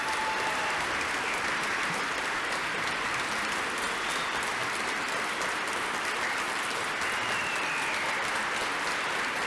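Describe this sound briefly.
A church congregation applauding steadily and loudly.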